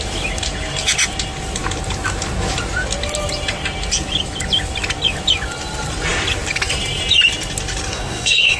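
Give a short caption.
Budgerigars chirping and chattering on and off, short high calls and warbles with a few louder sharp calls scattered through, over a faint steady hum.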